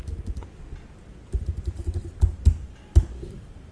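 Typing on a computer keyboard: a string of irregular keystrokes, most of them bunched from about a second and a half to three and a half seconds in.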